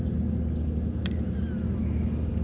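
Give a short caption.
Bass boat's electric trolling motor humming steadily.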